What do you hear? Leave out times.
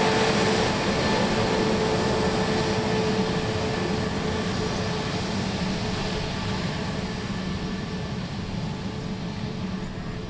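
Twin jet engines of a British Airways Airbus A321neo at taxi power.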